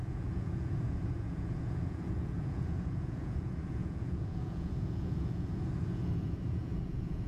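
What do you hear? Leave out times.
Steady low rumble of a Boeing 747-400's four turbofan engines and the airflow, heard inside the passenger cabin as the airliner climbs out after take-off.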